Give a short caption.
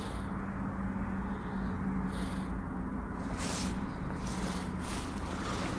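Steady low hum of room noise, with a few short, soft airy puffs from a man drawing on and breathing out around a corncob pipe.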